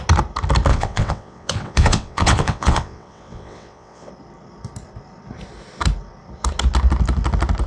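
Computer keyboard keystrokes: quick typing for about three seconds, a pause of about three seconds, then typing again near the end.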